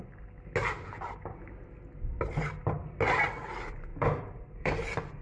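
Metal spoon scraping and clattering against a metal cooking pot while macaroni is stirred and tossed, in about eight short, irregular strokes.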